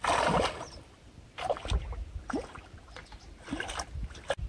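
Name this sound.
water splash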